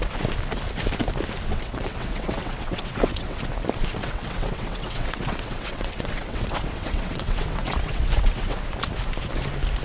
Warsztaty Ucho w Wodzie z grupą Warsztatu Terapii Zajęciowej.
Gdańsk, Poland